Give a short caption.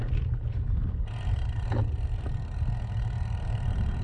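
Wind buffeting the microphone of a gravel bike's action camera on a dirt track, a steady low rumble with scattered rattles and knocks from the bike over the rough ground.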